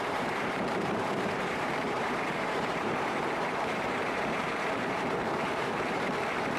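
Dense, steady crackle of many distant firecrackers and fireworks going off together across the city, merging into one continuous noise with no single bang standing out.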